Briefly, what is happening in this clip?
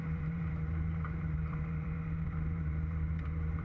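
Boat motor running steadily at a constant speed: an even, unchanging low drone.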